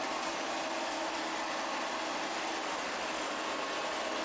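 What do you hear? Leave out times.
LL-306 robot vacuum cleaner running.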